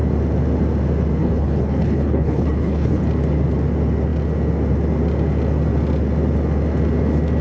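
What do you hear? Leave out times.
Steady cabin noise of a Bombardier CRJ700 descending on approach: the drone of its two rear-mounted GE CF34 turbofans and the rush of air past the fuselage.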